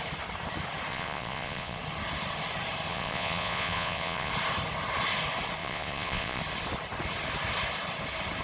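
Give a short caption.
Twin-engine jet airliner's engines running at idle on the ground after pushback: a steady roar with a high whine over it.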